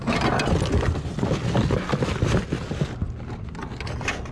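Rummaging in a dumpster: a large cardboard box and plastic bags are handled close up, giving a rapid run of knocks, scrapes and crinkling that eases off about three seconds in.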